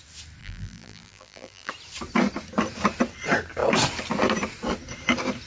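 Steel pry bar levering the oil pump off a John Deere 6466 diesel engine block: a run of short metal knocks, clanks and scrapes as the pump works loose.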